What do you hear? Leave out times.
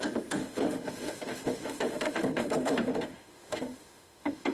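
Screwdriver driving screws through the metal window-glass bracket inside a Jeep Wrangler door.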